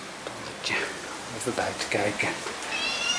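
A domestic cat meowing faintly, ending in one short, high-pitched meow shortly before the end.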